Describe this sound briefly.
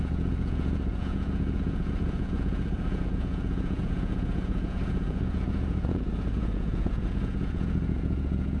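Triumph Speed Twin 1200's parallel-twin engine running under way.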